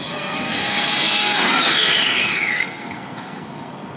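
Ofna GTP 2e 1/8-scale electric on-road RC car on a speed run, its 2650kv brushless motor and drivetrain whining at a high pitch. The whine grows louder as the car approaches, peaks about two seconds in, then drops in pitch as the car passes at about 62 mph and fades away.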